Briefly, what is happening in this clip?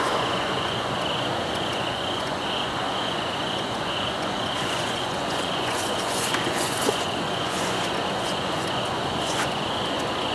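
Crickets chirping steadily in a pulsing trill at night, with a few brief rustles now and then.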